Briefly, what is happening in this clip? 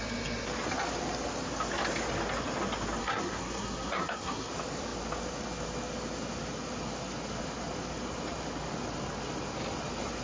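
Hidromek backhoe loader's diesel engine running steadily while the bucket digs in a muddy pond bed.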